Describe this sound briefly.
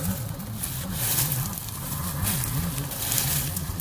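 Dry reed stalks rustling and crackling as they are pulled down and handled, with irregular swells of rustle and a few sharp snaps, over a low wobbling rumble.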